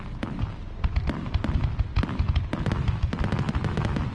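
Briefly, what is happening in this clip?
Fireworks display.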